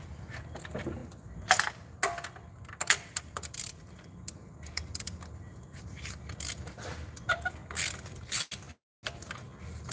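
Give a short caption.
Ratchet wrench clicking in quick runs of strokes, turning a spark plug socket, with scattered single tool clicks and a knock in between.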